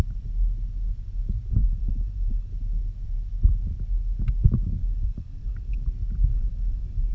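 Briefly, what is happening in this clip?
Sound picked up by an underwater camera in a crowded trout raceway: a continuous low rumble of moving water with irregular knocks and bumps as fish brush against the camera housing.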